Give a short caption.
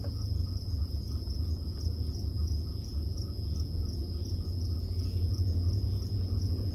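Crickets chirping as a continuous high trill, over a steady low rumble.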